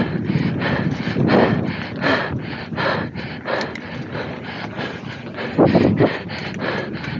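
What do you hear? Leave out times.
Mountain bike rattling and clattering as it is ridden fast down a rough dirt trail, with occasional louder thumps, and the rider breathing hard.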